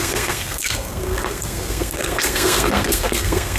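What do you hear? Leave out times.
Close-miked biting and chewing of KFC fried chicken, with many short, sharp crunches and crackles of the crispy breading.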